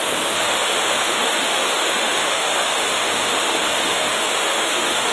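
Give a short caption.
Water of a shallow stream rushing over flat rock slabs and small cascades: a steady, even rush that does not change.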